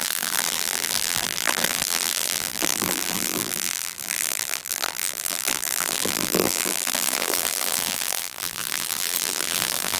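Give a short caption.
Plastic bubble wrap crinkling and rustling as it is cut open with scissors and pulled apart by hand, in irregular louder and quieter spells.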